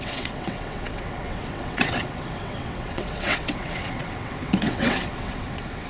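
A few faint, short gritty scrapes about a second apart, from a trowel and shovel being handled over a wet mortar bed laid for a paving slab.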